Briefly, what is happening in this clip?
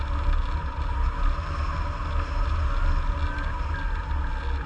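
Airflow buffeting a wing-mounted camera's microphone on a hang glider in flight, a steady low rumble. Over it a flight variometer beeps in quick runs that rise and fall in pitch, signalling climb in thermal lift.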